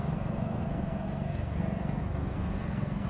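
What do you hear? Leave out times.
Go-kart engines running, their pitch rising and falling again and again as the karts speed up and slow down.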